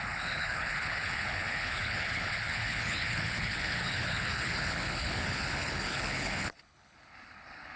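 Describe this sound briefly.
Outdoor ambience of wind and rustling on a phone microphone: a steady hiss.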